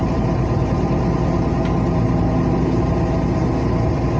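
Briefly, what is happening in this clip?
Diesel truck engine running at road speed, heard inside the cab with steady road noise.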